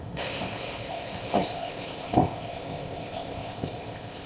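Steady hiss of background noise that comes in abruptly about half a second in, with two short clicks, the second one louder.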